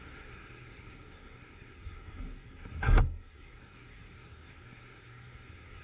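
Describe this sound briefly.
Snowmobile engines running steadily under way, heard from the rider's helmet.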